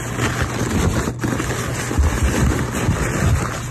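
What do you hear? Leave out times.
Rustling and crackling of packing material, excelsior wood wool and paper wrapping, being handled and dug through in a cardboard box, with many small irregular crackles over a steady low hum.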